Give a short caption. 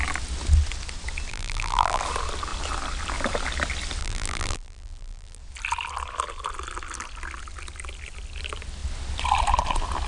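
A red drink poured from a glass teapot into glass mugs, one mug after another: several separate splashing pours with short gaps between them.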